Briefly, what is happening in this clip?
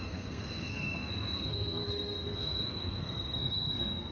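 Freight train cars rolling past over a steady rumble, with wheel squeal in several high tones that come and go and shift in pitch.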